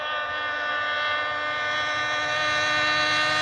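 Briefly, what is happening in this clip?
2008 Ski-Doo MXZ-X 800R snowmobile's two-stroke twin at full throttle on a top-speed run of about 103 mph. Its high, steady engine note grows louder as it closes in.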